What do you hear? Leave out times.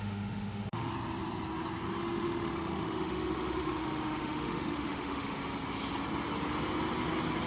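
Diesel engines of heavily loaded lorries labouring as they climb steep hairpin bends, the engine note rising and falling.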